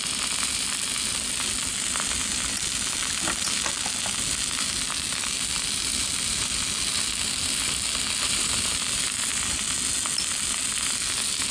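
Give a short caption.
Pancake batter frying in a miniature copper frying pan: a soft, steady sizzle and crackle, with a few sharp clicks.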